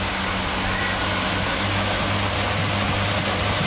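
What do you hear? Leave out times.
Class 142 Pacer diesel multiple unit running under diesel power.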